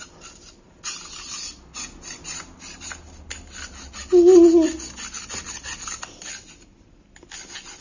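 A small bottle brush scrubbing back and forth inside the plastic intake tube of an aquarium filter, a scratchy rubbing that clears the tube's clogging holes. It comes in runs with short gaps, and a brief pitched sound about four seconds in is the loudest moment.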